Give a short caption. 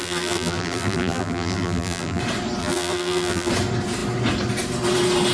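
Single-car sectional garage door closing under its electric opener: the motor runs with a steady hum as the door travels down.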